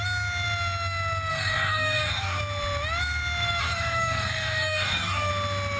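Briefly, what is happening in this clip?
Fire engine siren wailing over the truck's engine rumble.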